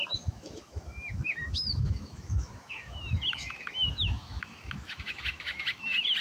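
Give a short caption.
Small birds chirping and calling in short, repeated notes.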